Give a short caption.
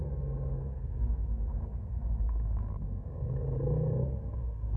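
Side-by-side UTV engine running as the vehicle crawls over a dirt track, its low rumble rising and falling with the throttle.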